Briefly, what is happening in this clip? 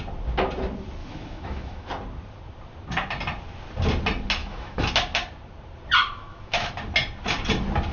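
Irregular metal knocks, clanks and scrapes as a black stovepipe is handled and fitted, along with steps on an aluminium stepladder.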